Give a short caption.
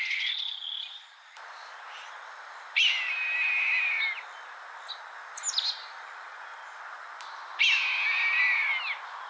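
Red-tailed hawk screeching.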